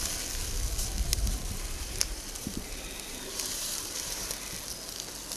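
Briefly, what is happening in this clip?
Melted butter sizzling on chicken drumsticks over a hot charcoal grill, a steady hiss with occasional sharp crackles.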